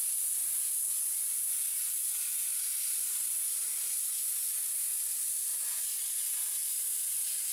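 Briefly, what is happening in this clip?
Plasma cutter torch.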